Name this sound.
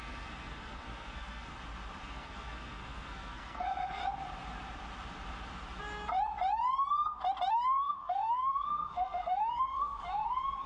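ambulance siren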